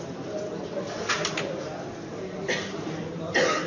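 A person coughing once, sharply, near the end, over a low murmur of voices, with a few short clicks earlier on.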